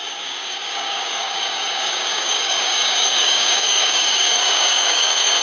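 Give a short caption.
A ten-car H5 series Shinkansen train arriving at the platform.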